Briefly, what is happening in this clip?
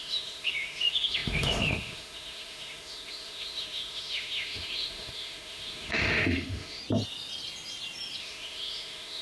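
Birds chirping and trilling faintly throughout, with a few knocks of a chef's knife against a wooden cutting board while carrots are sliced.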